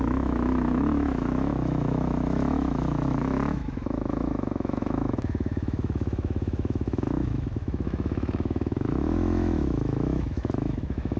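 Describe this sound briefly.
Gas Gas 350 four-stroke single-cylinder dirt bike being ridden, its engine note rising and falling as the throttle opens and closes, with scattered knocks and rattles.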